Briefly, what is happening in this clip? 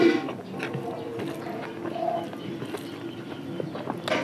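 Close-miked mouth sounds of a person chewing a mouthful of chicken curry and rice, with small wet clicks and smacks.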